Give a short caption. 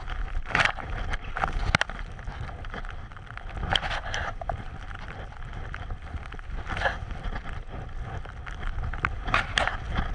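A snowboard running through deep powder snow, with wind rushing over the camera microphone as a steady rumble.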